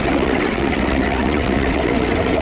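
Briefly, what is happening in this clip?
Mountain stream babbling and trickling steadily over rocks.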